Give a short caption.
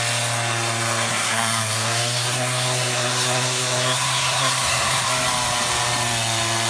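Stihl 088 two-stroke chainsaw on an Alaskan chainsaw mill, ripping lengthwise through a large redwood log.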